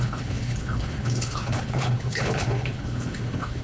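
Soft clicks and taps of chopsticks and wooden skewers as fish cake is slid off into a bowl of broth, with small drips of liquid, over a low steady hum.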